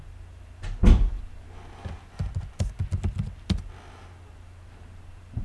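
Typing on a computer keyboard: one louder thump about a second in, then a quick run of about a dozen key clicks over two seconds and a few more near the end.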